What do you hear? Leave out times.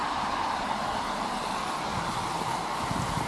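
Car driving on a wet road.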